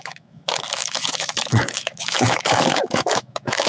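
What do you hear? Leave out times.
Foil wrapper of a Topps baseball card pack being torn open and crinkled by hand: a few light clicks.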